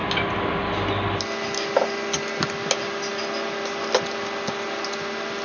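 Forks and spoons clicking and scraping against a plate of pasta in scattered light ticks, over a steady background hum.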